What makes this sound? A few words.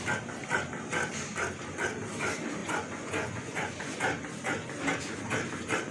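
scissors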